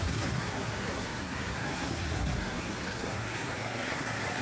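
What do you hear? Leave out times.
Wind buffeting the microphone outdoors, a steady rushing noise heavy in the lows.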